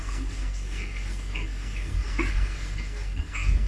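A man chewing a mouthful of chilli dog with his mouth closed: a few faint, irregular clicks over a low steady hum.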